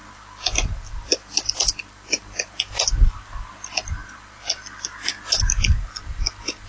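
Computer keyboard being typed on: an irregular run of quiet key clicks, several a second, with short pauses between words.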